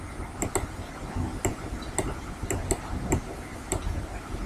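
A series of light, sharp clicks, about two a second and not quite evenly spaced, some in close pairs.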